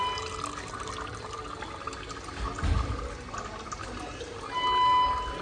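Warm engine oil trickling in a thin stream from the open sump drain hole of a BMW i3 REx's range-extender engine into a plastic measuring jug, as the sump drains. A steady high tone sounds briefly at the start and again near the end.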